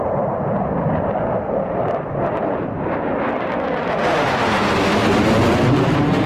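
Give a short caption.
Jet noise from the twin J79 turbojet engines of a JASDF F-4 Phantom II during a low display pass.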